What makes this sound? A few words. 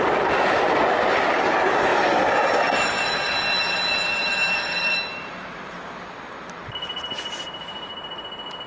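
train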